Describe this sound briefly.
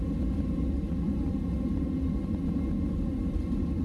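Boeing 767-300 takeoff heard from inside the cabin: a steady, loud, deep rumble of the engines at takeoff thrust and the wheels on the runway as the airliner rolls and lifts off.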